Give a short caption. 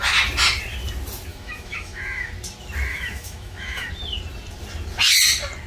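Pet parrots squawking: about six loud, harsh squawks spread out, one ending in a falling pitch and a held note, with many soft chirps between.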